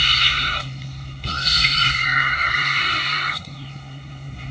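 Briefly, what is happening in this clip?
Young calico stray kitten meowing over and over, crying with hunger.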